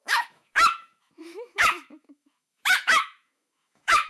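A Pomeranian barking: five short, sharp, high-pitched barks, the last two in quick succession.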